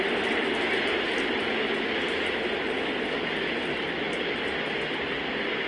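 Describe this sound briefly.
Engine noise of the SpaceX Super Heavy booster's 33 Raptor engines during ascent: a steady, even rushing noise that slowly fades as the rocket climbs away.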